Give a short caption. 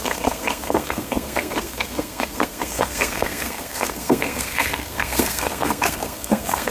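Close-miked chewing and biting of pan-fried Korean pancakes (jeon): a steady run of small soft crunches and wet mouth clicks.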